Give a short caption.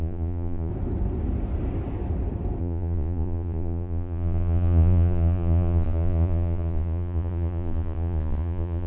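Steady road and tyre noise inside a moving car's cabin, a low rumble throughout.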